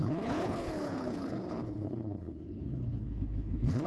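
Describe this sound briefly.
Toyota 1UZ V8 in a Nissan S13 heard at its exhaust, now through a 3-inch muffler.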